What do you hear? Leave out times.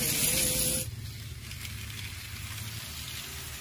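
Battery-powered toy train running on plastic track: a small electric motor whining with a wavering pitch over a loud hiss as it passes close.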